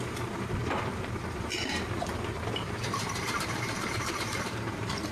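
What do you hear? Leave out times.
Water being shaken in a plastic sauce bottle to rinse out the last of the carbonara sauce: a few short splashes and knocks.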